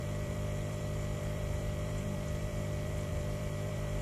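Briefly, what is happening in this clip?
Steady electric hum of a saltwater aquarium's homemade protein skimmer pump running.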